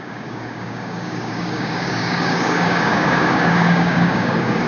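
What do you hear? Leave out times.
East Midlands Trains Class 222 Meridian diesel-electric multiple unit running alongside the platform, its underfloor diesel engines droning.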